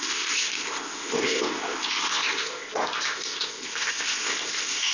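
Black bean spaghetti and vegetables sizzling and crackling in a frying pan. A steady hum comes in about a second in, and a single sharp knock sounds about three seconds in.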